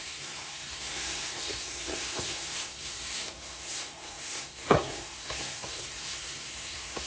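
Bean sprouts sizzling as they are stir-fried over high heat in a stainless-steel wok, with more cooking oil poured in at the start and a spatula tossing and scraping them. One sharp knock about four and a half seconds in.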